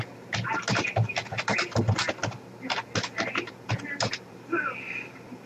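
Quick, irregular light clicks of typing on a computer keyboard, stopping about four and a half seconds in. Faint speech follows near the end.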